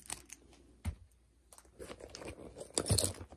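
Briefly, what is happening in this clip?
Close-up handling of a clear plastic card case with a snap button that holds a mini notebook: many sharp plastic clicks and taps, with short bursts of crinkling and rustling as the case is opened and its pages turned.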